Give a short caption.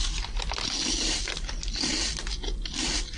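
A crisp snack being bitten and chewed close to the microphone.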